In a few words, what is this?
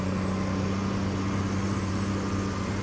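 motor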